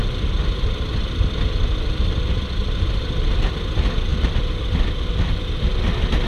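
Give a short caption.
Riding at a steady speed on a 2008 Yamaha Roadliner, its large air-cooled V-twin engine running, mixed with wind noise and the hum of the tyres on a steel grid bridge deck. The sound is a loud, even rumble throughout.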